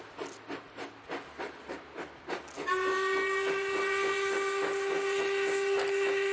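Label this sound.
steam locomotive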